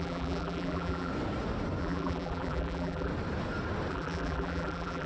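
Freight cars, tank cars and a covered hopper, rolling past with a steady rumble of steel wheels on rail, and a faint, thin, high wheel squeal running over it.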